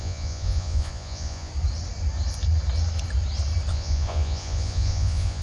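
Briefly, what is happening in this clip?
Outdoor ambience.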